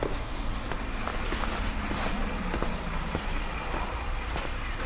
On an observation platform at an artificial lake build by the local electricity company with a quite disappointing view. The sound stepping down the first metal construction followed by the stone steps. all covered by the sound of two bus that enter the downhill tourist parking place.
Niklosbierg, Aussichtsplattform
Auf einer Aussichtsplattform mit einer ziemlich enttäuschenden Aussicht bei einem künstlichen See, der von der einheimischen Stromgesellschaft gebaut wurde. Das Geräusch vom Hinuntergehen auf der Metallkonstruktion gefolgt von den Steinstufen. Alles eingehüllt von dem Geräusch zweier Busse, die auf den tiefer gelegenen Touristenparkplatz fahren.
Niklosbierg, plateforme d'observation
Sur une plateforme au bord d’un lac artificiel construit par la compagnie locale d’électricité avec un panorama plutôt décevant.
Luxembourg